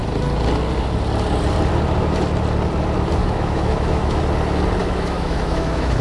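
Motorcycle engine running while riding up a slope, with wind rushing over the microphone; the engine note swells near the end.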